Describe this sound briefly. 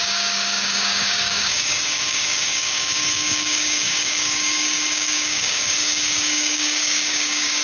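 A rotary power tool's sanding disc grinding rust off the steel of antique scissors. A steady motor whine runs under a loud, high grinding hiss, and the pitch and tone jump abruptly several times.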